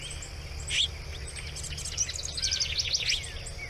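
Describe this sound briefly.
Small songbirds singing in rapid chirping trills, coming in bursts again and again.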